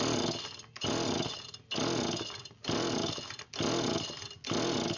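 Homelite Super EZ chainsaw's two-stroke engine cranked over by its pull-starter rope, six pulls about a second apart, turning over without catching while the Walbro carburettor is primed with fuel.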